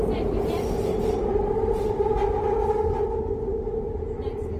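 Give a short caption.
London Underground train running, heard from inside the carriage.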